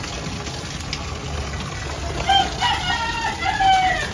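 A rooster crowing once: one long pitched call starting about two seconds in and lasting about two seconds, dropping in pitch at the end.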